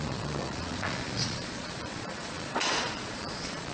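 A quiet pause in a room with a steady low hum, a few faint clicks, and one short breathy noise from the reader about three seconds in.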